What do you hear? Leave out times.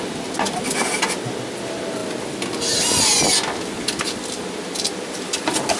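Large silver-faced panels being handled and pressed against a wooden frame.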